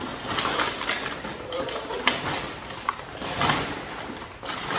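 Rustling of wrapping being handled as a purchase is unpacked, with a few light clicks and knocks.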